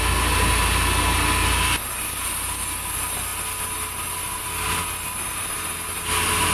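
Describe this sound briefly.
Large sawmill band saw running and cutting through a big log: a steady machine tone over the noise of the blade in the wood.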